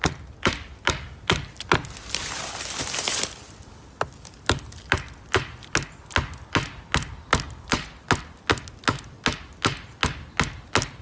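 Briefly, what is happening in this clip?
Stone axe chopping into the trunk of a small black walnut sapling.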